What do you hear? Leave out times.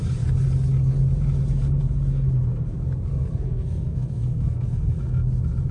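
Car driving on a snow-covered road, heard from inside the cabin: a steady low rumble of engine and tyres.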